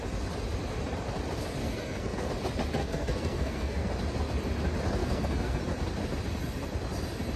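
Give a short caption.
Freight train of tank cars rolling past, steel wheels clacking over the rail joints in a steady rumble.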